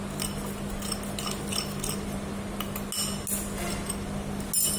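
Metal spoon clinking against a glass bowl and a stainless-steel mixing vessel as salt is spooned and tipped in: scattered light clinks, with a louder cluster near the end.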